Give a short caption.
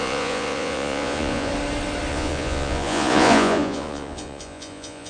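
High-revving race car engines at speed.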